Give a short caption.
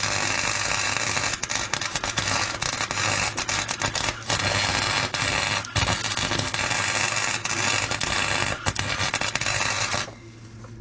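Electric arc welder crackling and hissing as it welds overhead, tacking a sheared bump-stop bolt fitting back together.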